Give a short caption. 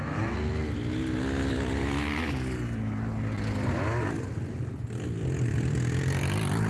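Several motocross sidecar outfits' engines revving hard on the track, the pitch climbing and dropping again and again as the engines rev up and drop between gears.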